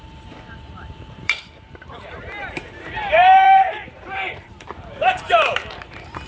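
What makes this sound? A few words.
baseball game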